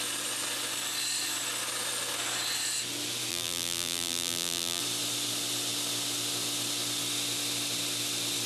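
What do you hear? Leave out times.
Belt grinder running with a 5160 steel knife blade pressed against the abrasive belt, grinding the pre-heat-treat bevels: a steady hiss of steel on the belt over the machine's hum.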